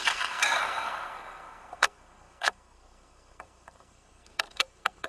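A single shot from a CZ 452 American .22 LR bolt-action rifle, its report rolling away in an echo for over a second. Sharp metallic clicks follow as the bolt is worked: two loud ones about a second apart, then a quick run of four near the end.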